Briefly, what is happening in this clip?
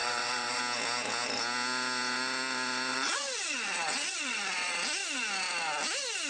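Picco Otto .21 seven-port nitro glow engine in a 1/8-scale on-road RC car.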